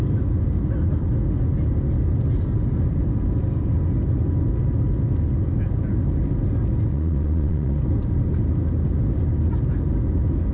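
Steady cabin drone of an Airbus A321neo in its climb after takeoff, its CFM LEAP-1A engines and the airflow heard from inside the cabin over the wing. The drone is deep and even, with faint steady tones above it.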